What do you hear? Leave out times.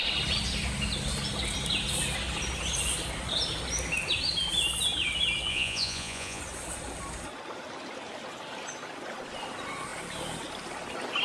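Several wild birds chirping and calling over steady outdoor background noise.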